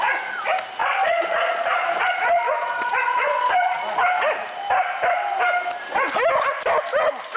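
Several hunting dogs barking and yelping together, loud, many short overlapping high calls at different pitches without a break.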